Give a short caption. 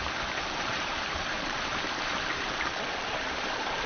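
Water from a hose running steadily into a metal pot of rice and splashing into a concrete sink as the rice is rinsed.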